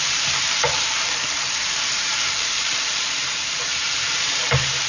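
Lot noodles, beef and bean sprouts frying in a nonstick pan, a steady sizzling hiss as they are stirred and tossed with a plastic spatula. Two brief knocks come through, about a second in and near the end.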